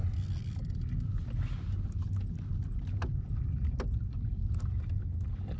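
Steady low rumble of wind on the microphone and water washing against a kayak's hull, with a few short clicks about three and four seconds in.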